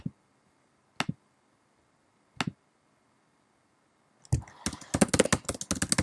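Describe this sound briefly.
A few single clicks.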